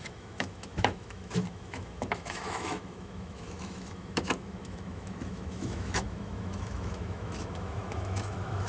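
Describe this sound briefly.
Plastic spreader scraping and smoothing thick fiberglass filler paste (resin with chopped strand and Cabosil) into the seam between a plywood transom and the fiberglass hull. Soft scraping throughout.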